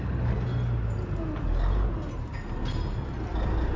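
Kenworth truck's diesel engine running steadily at low revs as the truck backs slowly into the shop, with a few sharp clicks about two and a half to three seconds in.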